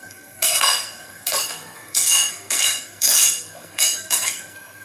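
Metal soup ladle knocking and scraping against a metal cooking pot, a run of about eight ringing clinks over some four seconds.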